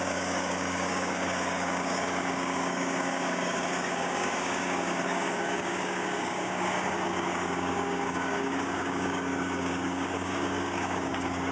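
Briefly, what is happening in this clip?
Case STX 450 Quadtrac tracked tractor's diesel engine running steadily under load as it pulls a chisel plough past, a constant deep engine note throughout.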